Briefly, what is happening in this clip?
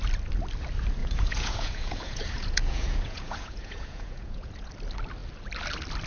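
Sea water lapping and trickling against a kayak hull under a low rumble of wind on the microphone.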